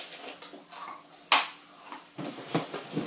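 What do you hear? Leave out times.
Light knocks and handling noises of children moving at a small plastic table and chairs.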